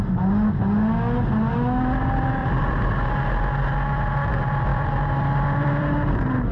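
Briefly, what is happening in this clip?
Dirt-track race car engine heard from inside the cockpit under racing load.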